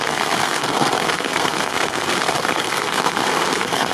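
Steady patter of rain, with faint voices in the background.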